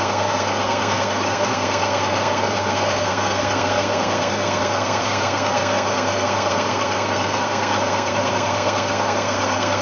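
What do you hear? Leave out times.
Milling machine spindle running steadily while a twist drill cuts through a steel plate.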